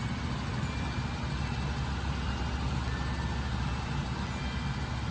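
A steady low hum that runs unchanged throughout, with a few faint high notes here and there.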